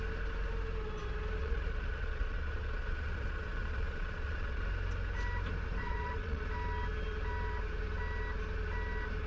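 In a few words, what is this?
tractor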